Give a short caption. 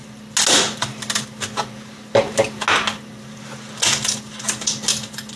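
Side-cutting pliers snipping through the acrylic holding tabs of a CNC-milled Plexiglas part: scattered sharp snaps and clicks.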